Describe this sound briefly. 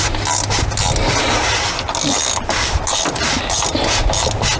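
Hand ratchet clicking in quick, uneven runs as a 36 mm socket turns the oil filter cap down onto the filter housing of a Ford 6.0 Powerstroke diesel.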